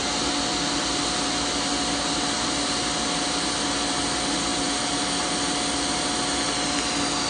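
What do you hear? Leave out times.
TIG welding arc on 16-gauge 304 stainless steel, running a fillet bead at about 100 amps with 1/16" 308L filler rod fed in: a steady hiss over a constant electrical hum.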